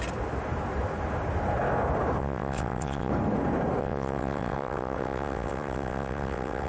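Jet airliner engines running, a steady rumble with a faint high whine that swells between about two and four seconds in.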